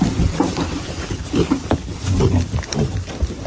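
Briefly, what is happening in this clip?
Pigs grunting: a run of short, low grunts at an irregular pace from piglets in the pen.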